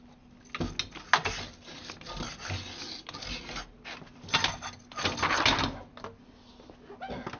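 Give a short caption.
2009 Kawasaki KX250F's four-stroke single-cylinder engine being kick-started over and over on its first start after new valves.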